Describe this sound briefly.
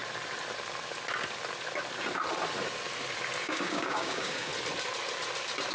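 Gram-flour batter dropping through a mesh sieve into hot oil and sizzling as the boondi deep-fry, in two spells.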